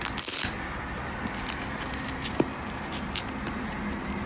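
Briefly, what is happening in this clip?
Handling noise from a suede high-top sneaker being turned in the hands.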